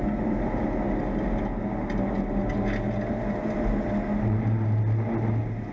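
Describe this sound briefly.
In-car sound of a Mazda MX-5 race car's four-cylinder engine running hard on track, with wind and road noise in the open cockpit and steady, loud throughout.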